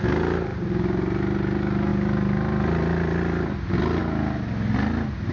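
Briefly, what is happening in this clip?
ATV engine running under load up a rough trail, its note dipping and climbing back several times as the throttle is eased off and opened again.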